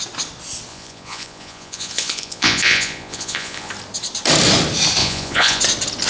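Scattered handling noises at a desk in a quiet room: light rustles and clicks, two sharp knocks about two and a half seconds in, and a louder thud about two-thirds of the way through.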